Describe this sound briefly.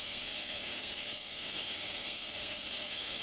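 Steady hiss of compressed air and atomised paint from a gravity-feed spray gun spraying a car fender.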